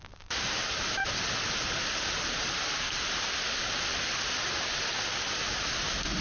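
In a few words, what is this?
thunderstorm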